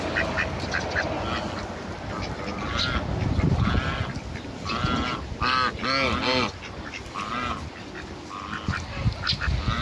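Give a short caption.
Farmyard ducks and other waterfowl calling: short honking quacks in scattered clusters.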